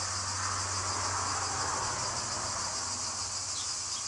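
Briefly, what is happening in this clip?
Cicadas droning in a steady, high-pitched summer chorus.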